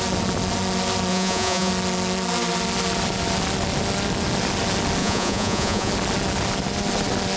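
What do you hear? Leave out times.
Multirotor drone's electric motors and propellers humming steadily, heard through the onboard camera's microphone, with wind noise hissing over it. The higher tones of the motor hum waver slightly as the motors adjust speed.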